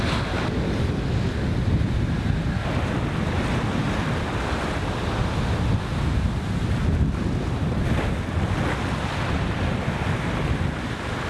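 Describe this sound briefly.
Sea rushing and splashing along the hull of a sailing yacht driving through choppy waves, with strong wind buffeting the microphone.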